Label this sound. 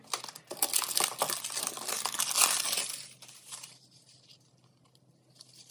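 packaging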